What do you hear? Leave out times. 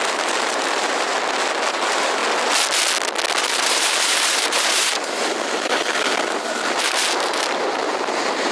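Motorboat running steadily at speed. The sound is a constant rush of wind on the microphone and water along the hull, with the engine underneath.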